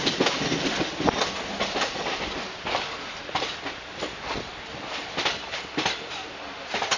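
Passenger coach wheels clacking irregularly over rail joints and pointwork under a steady rolling rumble, heard from the open doorway of a train running slowly into a station.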